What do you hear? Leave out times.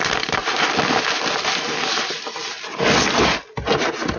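Chunks of reformed gym chalk being crushed and crumbled by hand into a bed of loose chalk powder.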